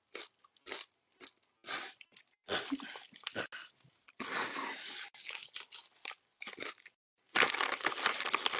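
Chips crunching and being chewed close to the mic, in short crisp bursts about twice a second, then denser. From about 7.5 seconds in there is a louder run of crackling as a hand rummages in the foil chip bag.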